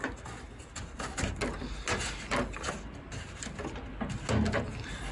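Plastic drain-pump filter plug of a Beko washing machine being turned by hand and screwed tight into its housing: scattered plastic clicks and scrapes, with one sharper, louder click about three-quarters of the way through.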